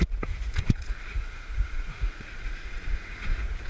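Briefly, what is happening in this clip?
Wind buffeting the microphone of a mountain bike's handlebar camera during a fast road descent, over the rumble and hiss of tyres rolling on tarmac.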